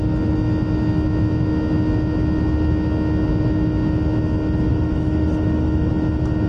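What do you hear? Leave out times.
Cabin noise of a Boeing 737-900ER airborne after takeoff, heard from a window seat beside the wing. Its CFM56-7B turbofan engines run steadily at high power.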